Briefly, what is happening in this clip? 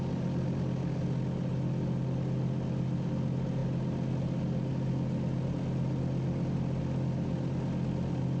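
Airboat engine and propeller running steadily and loud.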